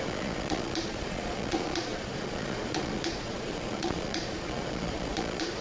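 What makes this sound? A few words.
keypad button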